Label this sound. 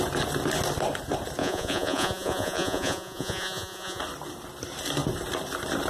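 spoon stirring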